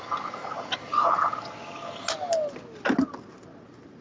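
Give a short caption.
Heat gun running on low heat.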